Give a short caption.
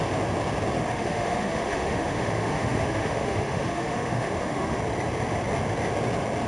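Electric locomotive hauling a passenger train out of a station.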